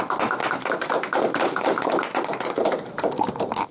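A small audience applauding, many hands clapping quickly and unevenly, thinning to scattered claps near the end.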